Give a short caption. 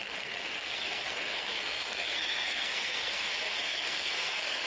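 8-inch conic fountain firework burning.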